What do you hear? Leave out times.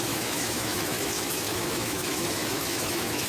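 Heavy rain pouring steadily, splashing into puddles on a paved balcony floor.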